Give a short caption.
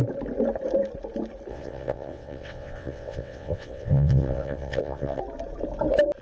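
Underwater sound picked up by an action camera in its waterproof housing: a loud, muffled churning of water with a low rumble and many scattered small clicks and knocks, opening with a splash as the camera goes under.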